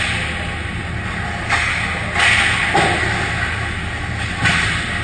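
Ice hockey play on the rink: about five sharp scraping hisses of skate blades and sticks on the ice, coming every second or so, each fading quickly in the rink's echo.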